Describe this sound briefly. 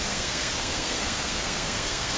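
Steady, even hiss with no change in level and no other sound in it.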